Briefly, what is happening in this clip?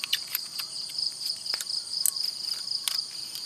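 A steady night chorus of crickets, a continuous high-pitched trilling.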